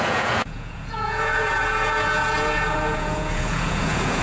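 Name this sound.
train horn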